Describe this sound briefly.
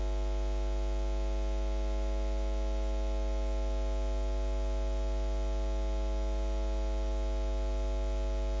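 Steady electrical mains hum: a low buzz with many overtones that does not change at all.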